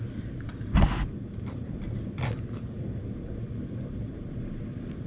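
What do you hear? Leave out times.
Light clicks and clinks of glass test tubes being handled in a wooden rack as potato pieces are dropped into hydrogen peroxide.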